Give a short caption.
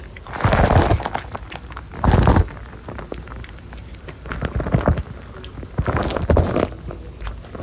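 A cat crunching dry kibble, chewing in about six short spells with pauses between.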